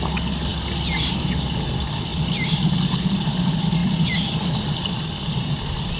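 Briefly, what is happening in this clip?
Moorhen chicks peeping.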